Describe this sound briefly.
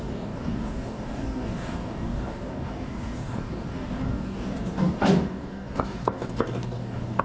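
Kitchen work at a pizza counter.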